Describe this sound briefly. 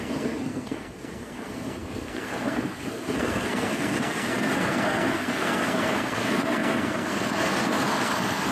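Rushing scrape of sliding on a groomed ski slope, mixed with wind buffeting the microphone.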